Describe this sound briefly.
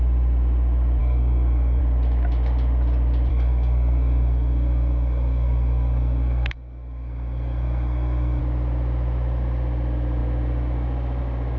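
A boom lift's engine runs steadily with a low, constant hum.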